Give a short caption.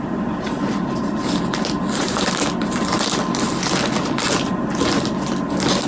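Plastic courier bag crinkling and rustling in irregular bursts as a hand rummages inside it and pulls out clothing.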